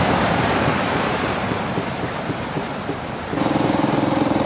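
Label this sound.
boat engine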